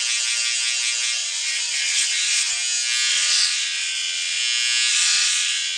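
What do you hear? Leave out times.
Portable electric shaver running.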